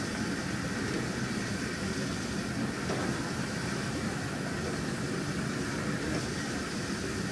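Steady rumbling hiss of a standing steam locomotive, heard through a Super 8 film's mono soundtrack.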